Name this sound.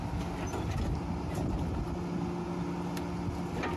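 garbage truck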